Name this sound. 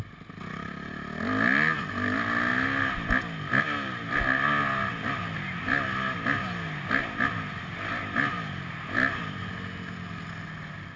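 dirt bike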